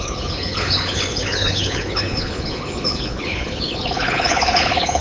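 Small songbirds chirping and twittering in woodland: many short, high calls overlapping, with a rapid low trill for about a second and a half near the end.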